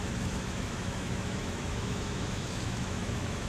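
Steady rushing of water pouring over a low-head dam's spillway, an even, unbroken roar heaviest in the low end.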